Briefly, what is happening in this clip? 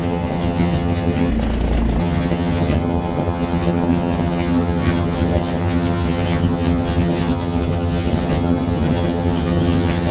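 Go-kart's small single-cylinder engine running with its governor tied off and breathing through an RLV muffler.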